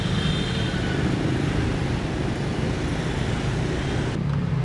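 Motorbike traffic passing on a busy street: a steady, loud rumble of small engines.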